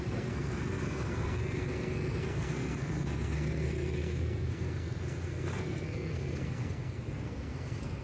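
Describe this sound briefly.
Street traffic: motor scooters and cars passing, a steady run of small engines that swells and fades as vehicles go by.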